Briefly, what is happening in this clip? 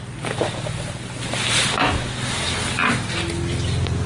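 Scattered sharp knocks and clicks, five or so.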